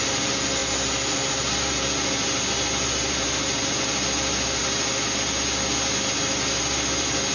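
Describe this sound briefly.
Two front-loading washing machines, a Siemens Siwamat IQ 716 and a Bosch Aquasensor WFP3231, running together with their drums turning: a steady mechanical hum.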